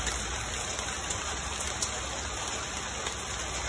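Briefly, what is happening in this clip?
Steady rain falling on tree leaves and a hard ledge, with many fine drop ticks over an even hiss.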